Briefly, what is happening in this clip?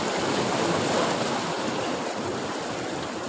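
Sea waves washing against breakwater blocks, with wind buffeting the microphone.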